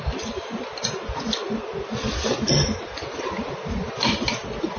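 Chopsticks and a soup spoon clinking and scraping against a ceramic noodle bowl, a few separate knocks with the loudest about halfway through.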